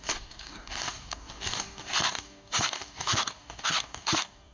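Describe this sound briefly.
Airsoft guns firing.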